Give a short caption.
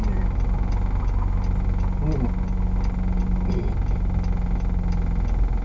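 Car engine idling while stopped, a steady low rumble, with faint voices over it.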